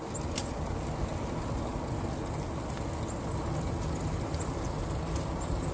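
Steady low rumble of an Aventon Aventure 2 fat-tire e-bike rolling slowly along the road while pulling a child trailer, with a few faint high ticks.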